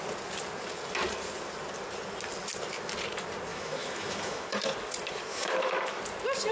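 Sharp knocks and clatter of objects being handled and unloaded at the back of a van: single knocks at first, then several bunched together about five to six seconds in, over a steady background hiss. A brief voice near the end.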